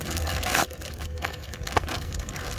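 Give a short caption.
Clear plastic bag crinkling and rustling as hands tear it open and pull it off a plastic toy car.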